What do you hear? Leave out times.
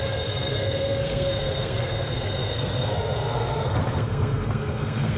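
Jet fighter cockpit audio during an approach to a carrier deck: a steady engine whine and rumble with a thin high tone, getting gradually louder.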